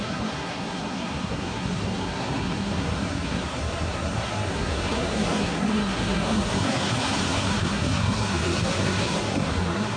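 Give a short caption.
Coil slitting line running as circular slitter knives cut steel coil into strips and the recoiler winds them up: a steady machine hum with a motor whine.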